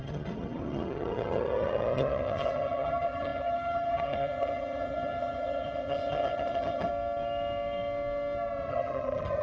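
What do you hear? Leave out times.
Civil-defense-style warning siren wailing.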